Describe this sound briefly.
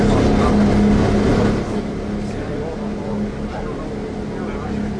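Inside an airport apron bus, the bus is running with a steady low drone and hum.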